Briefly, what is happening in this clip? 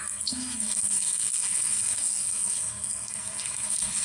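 Sev-coated aloo paneer kebabs deep-frying in hot oil in a kadhai, a steady, fairly quiet sizzle of bubbling oil.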